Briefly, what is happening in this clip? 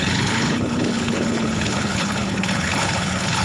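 Motorcycle engine running while riding, mixed with steady road and wind noise.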